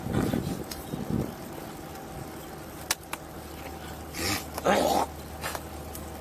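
A man drinking from a plastic water bottle: sharp clicks and crinkles of the bottle being handled, then a short, loud breathy sound about four and a half seconds in, after the drink.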